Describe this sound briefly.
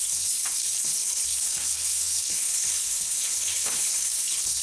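Chopped onion frying in butter in a hot skillet at medium-high heat: a steady, even sizzle, with a couple of faint clicks.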